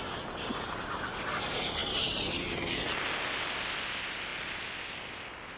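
Twin-turboprop airliner passing low overhead, its engine and propeller noise swelling to a peak about halfway through and then fading away.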